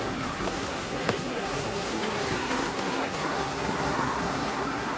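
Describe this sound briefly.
A bus's engine running close by.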